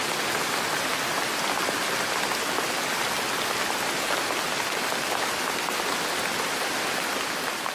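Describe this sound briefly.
Steady rain ambience used as a background sound bed: an even hiss of rain with scattered ticks of single drops.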